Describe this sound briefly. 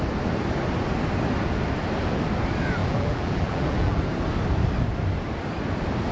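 Ocean surf washing onto the beach, a steady, even rush of water with no breaks.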